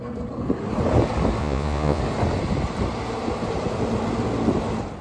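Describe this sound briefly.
Two condenser fans on a York rooftop unit, fitted with new blades, spinning up and running with their contactor pushed in by hand: a steady rush of air with a low motor hum.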